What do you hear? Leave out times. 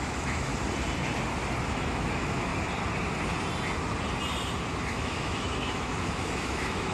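Busy city road traffic passing: a steady noise of bus, car and motorcycle engines and tyres.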